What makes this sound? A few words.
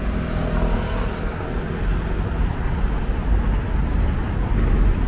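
road traffic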